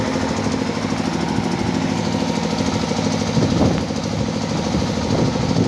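Small engine running steadily with a fast, even knocking pulse. A brief louder burst comes about three and a half seconds in.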